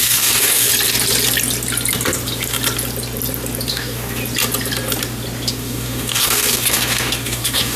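Fuel dripping and trickling off a fuel pump assembly back into its tank as the assembly is lifted out. A few light knocks of plastic parts come as it is handled.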